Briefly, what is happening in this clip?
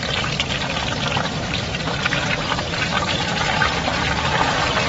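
Cooking oil poured into a frying pan over a gas-canister stove.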